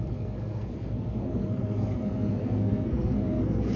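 Steady low mechanical hum of a store's refrigerated freezer case, with a faint constant tone over it, getting a little louder about halfway through.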